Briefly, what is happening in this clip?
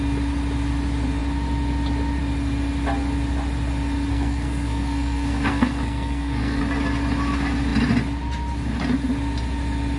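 Engine of heavy track-work machinery idling steadily.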